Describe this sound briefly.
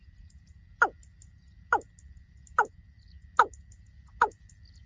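Water cock calling.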